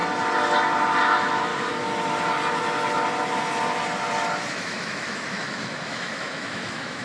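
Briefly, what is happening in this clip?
Locomotive air horn sounding three chord blasts.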